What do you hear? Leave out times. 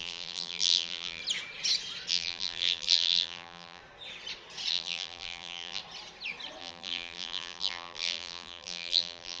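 A chorus of many small birds chirping and twittering without pause, dense overlapping short high calls with a few longer, lower held notes beneath.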